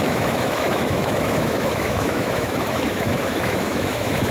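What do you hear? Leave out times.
Sea surf.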